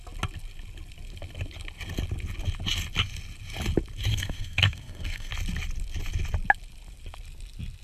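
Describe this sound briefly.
Underwater sound recorded by a diver's camera: water gurgling and sloshing over a low rumble, with scattered clicks and knocks.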